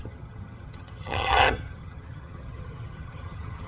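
A brief rubbing scrape, about half a second long and a little over a second in, of a hand handling the finned casing of the Road Glide's factory Boom Audio amplifier under the fairing bracket, over a low steady hum.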